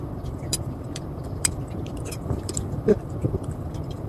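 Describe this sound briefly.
A person eating from a bowl with a spoon: faint chewing and many small scattered clicks of the spoon against the bowl, over a steady low background noise.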